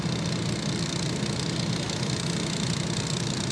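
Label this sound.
engine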